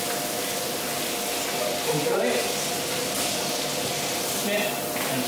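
Hand-held shower hose running with a steady spraying hiss, over a steady low hum.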